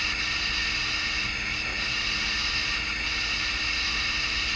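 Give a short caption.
Steady hiss of background noise with a faint low hum underneath, unchanging throughout; no speech.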